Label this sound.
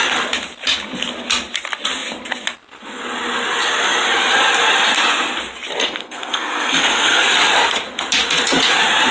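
RC car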